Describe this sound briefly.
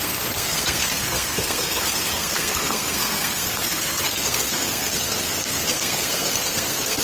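Heavy rain pouring down steadily onto the ground, roofs and a wooden deck, with occasional sharper taps standing out.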